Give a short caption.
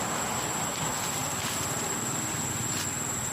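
A steady high-pitched insect call in forest, with a few faint clicks.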